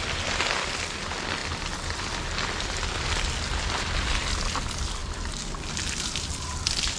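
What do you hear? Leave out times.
Water spraying from a garden hose and pattering onto leaves and soil like rain, swelling and easing unevenly as the spray moves.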